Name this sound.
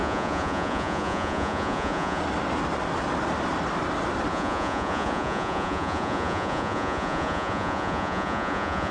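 ambient roar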